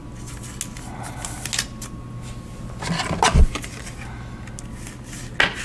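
A trading card is handled and slid into a clear plastic holder: soft plastic rustling and a few light clicks, then one sharp click near the end as the rigid case shuts.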